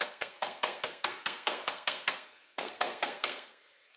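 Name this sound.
knife chopping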